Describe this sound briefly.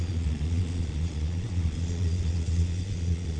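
Container wagons of a freight train rolling past close by: a loud, steady rumble of steel wheels on the rails.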